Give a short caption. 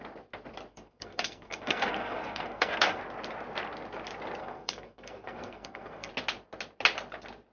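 Rigid protective strip being peeled off the edge of a TV panel's glass: adhesive tearing and plastic crackling in irregular snaps and clicks.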